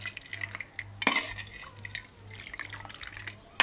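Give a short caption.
A steel ladle scooping soup from a steel kadai and pouring it into steel bowls: scattered sharp metallic clinks of the ladle against the rims, with soup sloshing and pouring.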